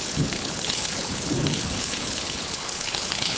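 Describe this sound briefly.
Heavy rain falling steadily in a thunderstorm, with several low rumbles of thunder swelling and fading.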